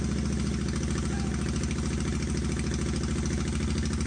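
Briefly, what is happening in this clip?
Royal Enfield Interceptor 650's parallel-twin engine idling steadily with its stock silencers removed, very loud through the open header pipes.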